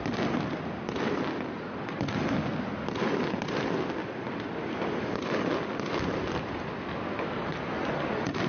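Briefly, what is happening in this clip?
Fireworks going off.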